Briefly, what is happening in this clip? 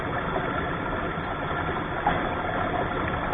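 Steady rushing of a shallow rocky stream as it flows around boulders.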